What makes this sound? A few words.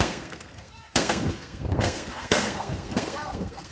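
bangs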